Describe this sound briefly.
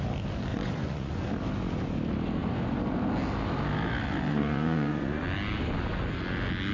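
Dirt bike engine running hard under the rider, revving up and falling back again and again as it accelerates and shifts, with more dirt bikes and four-wheelers running around it.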